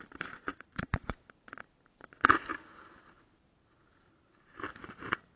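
Handling noise: irregular knocks, clicks and rustling, with one sharp knock about two seconds in and a short cluster of knocks near the end.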